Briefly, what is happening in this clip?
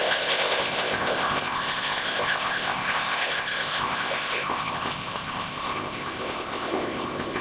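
Pneumatic chipping tool hammering rust off a ship's metal gangway: a loud, steady, rapid rattle of blows on metal.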